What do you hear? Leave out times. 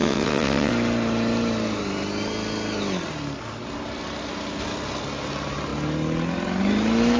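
Big mega-truck engines revved hard again and again.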